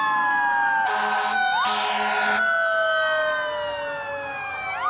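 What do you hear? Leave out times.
Several fire-truck and emergency-vehicle sirens wailing at once, their pitches rising and falling and overlapping as the trucks drive past, with diesel engines rumbling underneath.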